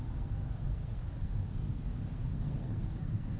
Soundscapes > Nature
Dendrophone is a site-specific sound installation by Peter Batchelor located in Alice Holt Forest, Surrey, UK, that transforms local environmental data into immersive sound textures. These recordings are made directly from the installation’s multichannel output and capture both its generative soundscape and the ambient natural environment. The sounds respond in real-time to three key ecological variables: • Humidity – represented sonically by dry, crackling textures or damp, flowing ones depending on forest moisture levels. • Sunlight energy – conveyed through shifting hissing sounds, juddery when photosynthetic activity is high, smoother when it's low. • Carbon dioxide levels – expressed through breathing-like sounds: long and steady when uptake is high, shorter and erratic when it's reduced. The installation runs on a DIY multichannel system based on Raspberry Pi Zero microcomputers and low-energy amplifiers.